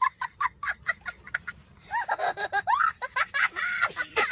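A young child laughing hard: a fast run of high, short laughs, about six a second, for the first two seconds, then longer squealing laughs that slide up and down in pitch.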